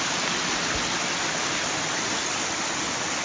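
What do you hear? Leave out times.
Water of a rocky mountain stream below a waterfall, rushing and splashing steadily over stones.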